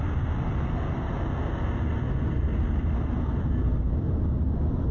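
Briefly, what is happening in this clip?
JR Shikoku 8000 series electric express train passing close by: a loud, steady, deep rumble that holds level throughout.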